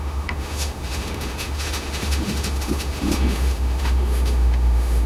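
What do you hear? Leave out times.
Light scratchy clicks and crunches of a puppy's paws on gravel.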